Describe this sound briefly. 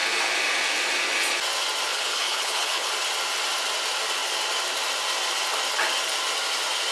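Small electric pet clipper running with a steady buzz, its pitch shifting several times as it works the fur.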